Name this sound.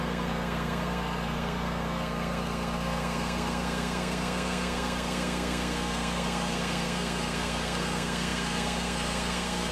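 lawn mower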